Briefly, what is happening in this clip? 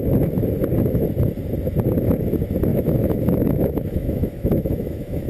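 Heavy wind buffeting on a camera mounted outside a moving Ford F-250 Super Duty pickup, a rough low rumble that keeps dipping and surging, with the truck's drive rumble underneath.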